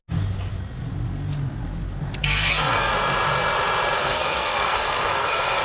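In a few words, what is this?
angle grinder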